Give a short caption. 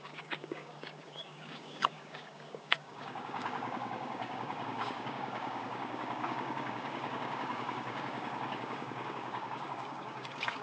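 Hands scooping and slapping wet riverbank mud.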